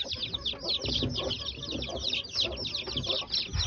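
A brood of domestic chicks peeping continuously: many overlapping high, falling peeps, several a second.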